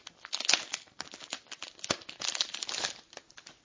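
Thin clear plastic sleeve crinkling and crackling as a card in a hard plastic holder is worked out of it by hand. The crackling is dense and uneven and stops about three and a half seconds in.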